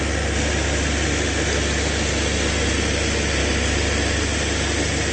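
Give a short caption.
Small farm tractor's engine running at a steady pace as it pulls an implement through a flooded rice paddy: an even low drone.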